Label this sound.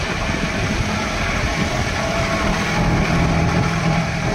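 tractor engine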